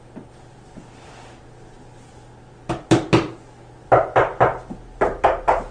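Sharp knocks and bumps from a subwoofer cabinet being handled and tipped up by hand: three about halfway through, then a quick run of about eight over the next two seconds. A faint steady hum lies underneath.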